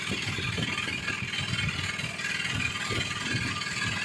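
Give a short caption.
Wind and rough sea washing against a small fishing boat.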